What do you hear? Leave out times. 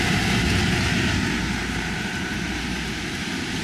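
Self-contained reverse-cycle marine air conditioners running under test: a steady whoosh and hum of their blowers and compressors.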